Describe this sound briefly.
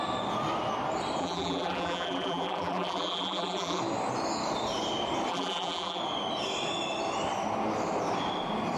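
Bumper cars running and spinning on a rink floor: a loud, steady din with many short, wavering high-pitched squeals throughout.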